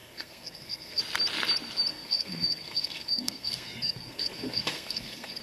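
A high, thin animal call repeated about four times a second for around five seconds, with a few short chirps mixed in.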